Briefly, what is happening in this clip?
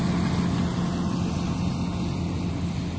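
New Holland TC5070 combine harvester's diesel engine running steadily as the machine drives up close.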